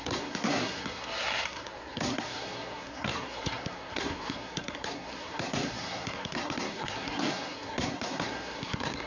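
Fireworks going off: an irregular, rapid string of loud bangs and sharp cracks, with a hissing rush about one and a half seconds in.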